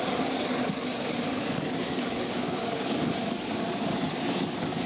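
Sentinel vertical-boiler steam locomotive No. 7109 running past close by with a wagon and brake van: a loud, steady noise of the working engine and rolling wheels.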